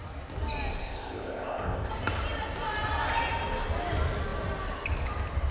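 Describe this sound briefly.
Badminton play echoing in a gymnasium: many sharp racket strikes and footfalls on the hardwood court, with voices in the background.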